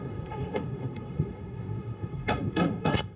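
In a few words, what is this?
arc welder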